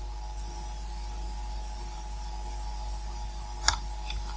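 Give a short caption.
Steady low electrical hum on the recording.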